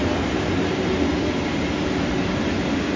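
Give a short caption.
Electric-locomotive-hauled freight train passing: the rumble of wheels on the rails with steady humming tones.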